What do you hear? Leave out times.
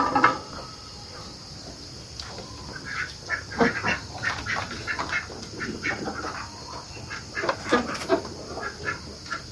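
Goat kids bleating in short calls.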